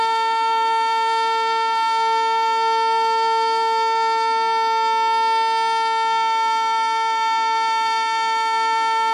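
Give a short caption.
ASC T-121 outdoor warning siren sounding its steady alert signal: a loud, unbroken held tone with a weaker lower tone beneath it. The siren has missed its cancel tones, so an alert that normally lasts a minute keeps running.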